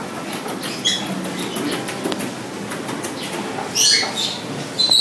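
A few short high-pitched chirps, the loudest and longest about four seconds in, over faint steady background noise.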